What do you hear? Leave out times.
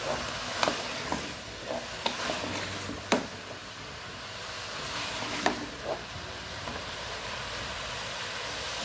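Wooden spoon stirring chopped turnips, onion and tomato with spices in a metal pressure-cooker pot over a steady frying sizzle. The spoon knocks sharply against the pot a handful of times.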